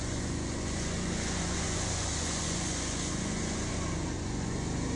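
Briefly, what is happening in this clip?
Quad bike (ATV) engine running and revving under load as it drives through a muddy, water-filled trench, the engine note rising and falling with the throttle.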